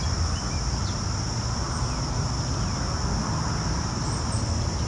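Insects trilling in one steady, high, unbroken drone over a faint low rumble. The trill stops just before the end.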